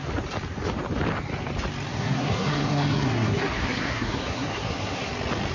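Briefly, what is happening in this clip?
Tractor engine running steadily while driving on the road, mixed with heavy wind rush on the microphone.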